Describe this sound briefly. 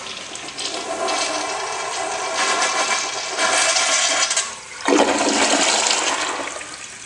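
Crane Plumbing Hymont toilet on a flushometer valve flushing.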